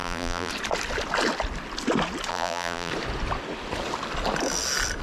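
Shallow seawater splashing and sloshing in short, irregular bursts.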